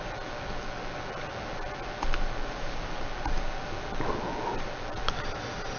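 Computer mouse clicks: four faint single clicks a second or more apart, the button being clicked over and over to shuffle a list.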